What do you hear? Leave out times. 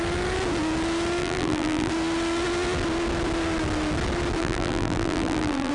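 BMW S1000RR inline-four with its muffler removed, running loud under way.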